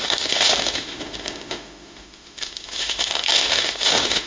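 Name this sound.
card pack wrapper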